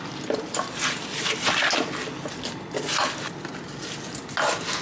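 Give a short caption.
A spoon stirring chunks of apple in a stainless steel mixing bowl, scraping and knocking against the metal sides in irregular strokes.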